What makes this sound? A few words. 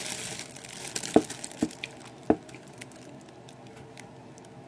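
handling noise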